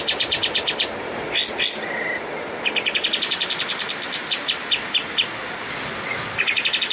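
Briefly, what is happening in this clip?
Kapas tembak bulbul singing in its rapid-fire 'tembakan' style.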